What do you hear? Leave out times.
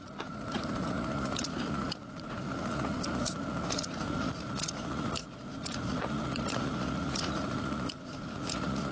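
Steady machine hum with small metallic clicks and scratches as a scriber scores graduation lines into a metal dial set on a dividing head.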